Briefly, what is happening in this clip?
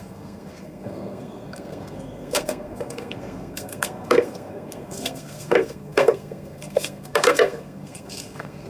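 Drink-making sounds at a cafe counter.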